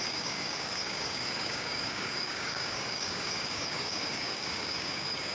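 Night insects such as crickets trilling steadily, with a pulsing chirp repeating about two to three times a second, over an even steady hiss.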